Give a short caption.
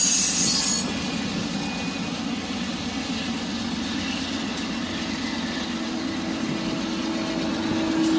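Freight train rolling past, a steady rumble and clatter of wheels on the rails.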